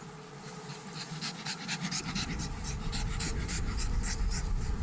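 Brussels Griffon panting rapidly close to the microphone, about four breaths a second, starting about a second in, over a low rumble.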